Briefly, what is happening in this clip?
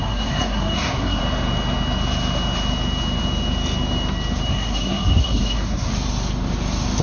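Inside a New Routemaster (LT-class) hybrid London bus: a steady low drive drone.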